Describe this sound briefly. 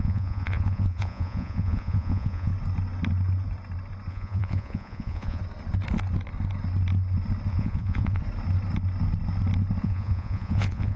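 On-board audio of a mountain bike descending a rough dirt forest trail: a steady low rumble with frequent sharp clatters and knocks as the bike rattles over roots and bumps.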